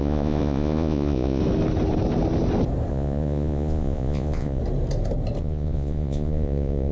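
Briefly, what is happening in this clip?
Dual-sport motorcycle engine running while riding, heard from the rider's helmet, its pitch rising and falling with the throttle.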